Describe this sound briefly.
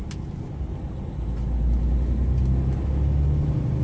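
DAF XG truck's diesel engine running under load while driving, heard inside the cab. The engine note drops and picks up again a couple of times.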